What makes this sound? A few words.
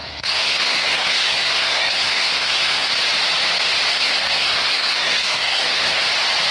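rifle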